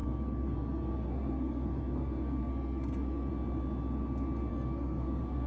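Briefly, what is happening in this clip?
Boeing 737 MAX 8's CFM LEAP-1B turbofan engines running at climb power, heard from inside the cabin. It is a steady, loud rumble and rush of air with a thin, constant whine from the engine fan on top.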